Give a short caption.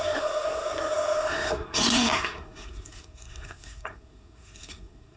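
Brother QL-1110NWB thermal label printer feeding out a 4x6 paper label: a click.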